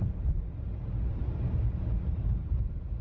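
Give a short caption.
Interior road noise of a BMW E90 3 Series driving at low speed: a steady low rumble of engine and tyres.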